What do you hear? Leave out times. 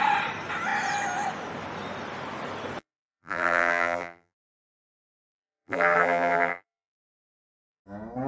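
Sheep bleating.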